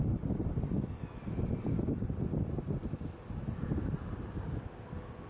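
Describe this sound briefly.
Wind buffeting the camera microphone.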